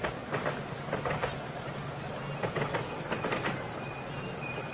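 Miniature railway passenger carriages rolling past, their wheels clicking over the rail joints in quick clusters as each carriage crosses. A faint thin wheel squeal comes in near the end as the train takes the curve.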